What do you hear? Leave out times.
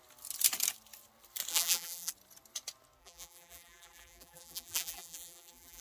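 Chopping on wood.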